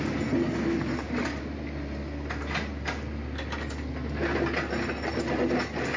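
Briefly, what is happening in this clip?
SANY mini excavator's diesel engine running steadily while the machine digs up the road, with repeated metallic clanks and knocks from the bucket and tracks working on broken asphalt and stones.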